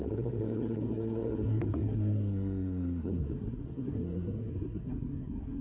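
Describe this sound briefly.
Motorcycle engine heard from the rider's position on a downhill run.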